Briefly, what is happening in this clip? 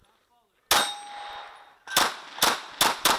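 Handgun shots fired in quick strings and pairs, about ten in all, during a practical shooting stage.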